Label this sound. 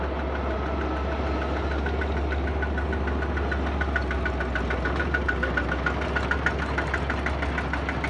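walking tractor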